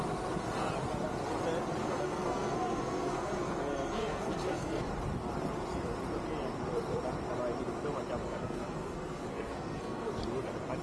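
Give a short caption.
Steady low rumble of riding an electric mobility scooter: motion and wind noise on the camera microphone, with faint voices underneath.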